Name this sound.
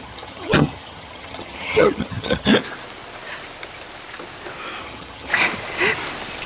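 cleaver chopping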